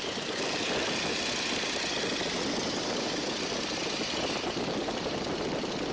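Boeing Stearman biplane's radial engine and propeller running steadily in cruise, heard from the open cockpit with a constant rush of wind over the airframe.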